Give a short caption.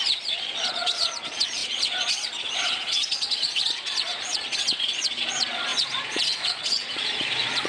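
A group of chicks and ducklings peeping without pause.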